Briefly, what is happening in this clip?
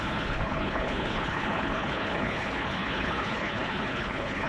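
Jet airliner engine noise at an airport.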